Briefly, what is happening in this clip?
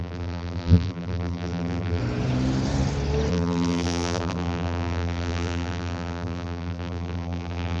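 A car driving past on the street.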